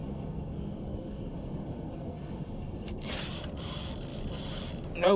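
Spinning reel being cranked, its gears making a steady low whir. About three seconds in, the drag starts paying out line with a high buzz for about two seconds as a hooked fish pulls.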